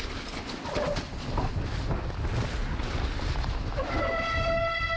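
Mountain bike ridden fast down a wet dirt trail, with wind buffeting the microphone and the tyres and frame rattling over the ground. About four seconds in, a loud, steady, high squeal sets in, typical of wet disc brakes being applied.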